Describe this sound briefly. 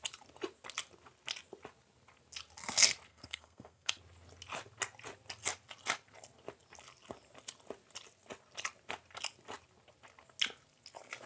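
Close-miked chewing of egg omelette: a steady run of wet mouth smacks and short sharp clicks.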